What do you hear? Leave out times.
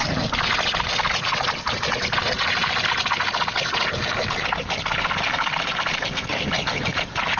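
Mud sucker running, its suction hose drawing muddy water out of a blocked drainage channel: a loud, steady rushing noise.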